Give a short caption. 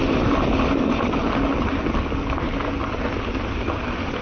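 Mountain bike rolling along a dirt singletrack trail.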